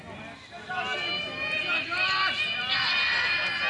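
Several voices calling out and talking over one another, with no clear words, in the pause before the pitch.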